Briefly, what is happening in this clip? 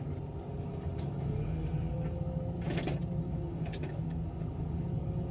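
Heavy machinery's diesel engine running steadily under load, with a hydraulic whine that rises and falls as the machine works. A few metal knocks cut through.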